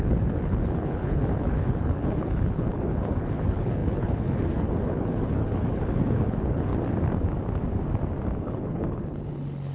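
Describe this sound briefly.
Yamaha YS 125 single-cylinder four-stroke engine with a Leovince exhaust running at steady, moderate throttle while riding.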